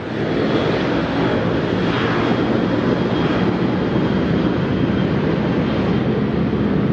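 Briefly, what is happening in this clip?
Airliner's jet engines running loud.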